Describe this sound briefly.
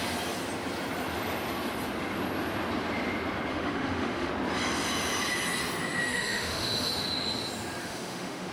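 A train rolling past close by: a steady loud rumble of wheels on the rails.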